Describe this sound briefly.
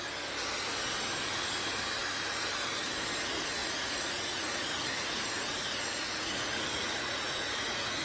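Handheld hair dryer blowing steadily on one setting, a continuous airy rush with a faint high whine.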